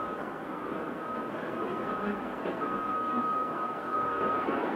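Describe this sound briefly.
A heavy earthmover's reversing alarm beeps steadily over the running diesel engines of quarry machinery, with a few knocks and clatters of rock.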